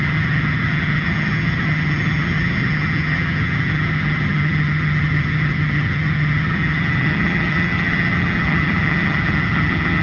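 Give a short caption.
Light aircraft's engine and propeller giving a steady drone in cruising flight.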